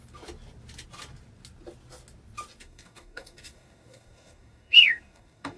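Handling and opening the plastic cap of a large wood glue container: faint clicks and rustles, a short high squeak falling in pitch about four and a half seconds in, then several sharp clicks near the end.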